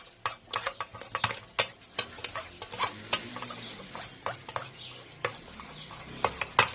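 Metal spoon scraping and pressing cooked tomato pulp through a fine wire-mesh strainer, with irregular clicks and scrapes of the spoon against the mesh and the rim of the steel pan. The tomato purée is being sieved to hold back the skins.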